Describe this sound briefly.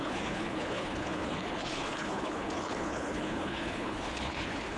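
Steady rushing noise of wind and water.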